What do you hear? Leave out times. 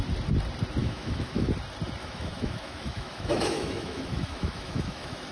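Handling noise of bolts and a steel attachment frame being fitted together: uneven low knocks and bumps.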